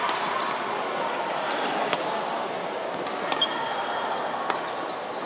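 Badminton rally sounds in a large, echoing sports hall: several sharp racket-on-shuttlecock hits and a few brief high squeaks of shoes on the wooden court, over a steady murmur of voices.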